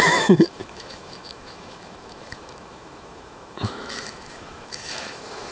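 A man's voice trails off in the first half-second, then near silence with a few faint taps and rustles, the clearest about four seconds in.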